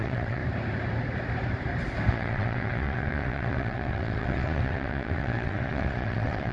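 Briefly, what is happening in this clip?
Engines of railroad track-maintenance machines, a tie replacement machine and a grapple truck, running steadily at a distance, with an occasional knock.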